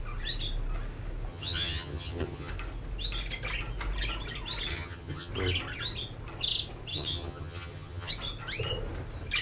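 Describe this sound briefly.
Baby canary chick cheeping in many short, quick chirps at irregular intervals: begging calls as it is hand-fed from a syringe.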